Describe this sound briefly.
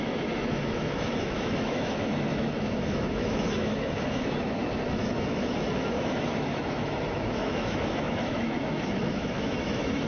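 Freight train of intermodal container flat wagons rolling past, with a loud, steady noise of steel wheels running on the rails.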